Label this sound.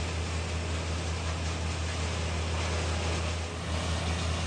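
engine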